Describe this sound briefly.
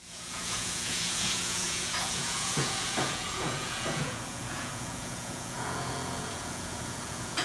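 Fadal VMC 4525HT vertical machining center milling a part held in a vise: the spindle and cutter run steadily with a hiss and a low hum. Irregular sharp clicks and knocks sound throughout the cut.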